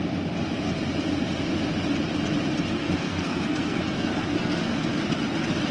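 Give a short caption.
Yanmar YH850 rice combine harvester running under load while cutting and threshing a rice crop: its diesel engine and machinery make a steady, unbroken drone.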